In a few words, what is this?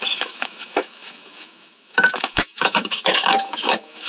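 lug nuts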